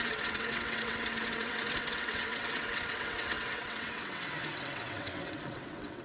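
Electric countertop blender (a National Juicer/Blender) running, blending chunks of fruit, spinach and water into a smoothie. Its motor runs steadily, then its hum falls in pitch and the sound eases off toward the end.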